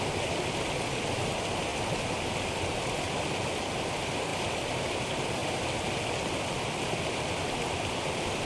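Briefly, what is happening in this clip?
Small stream cascading down over rocks: a steady noise of running water.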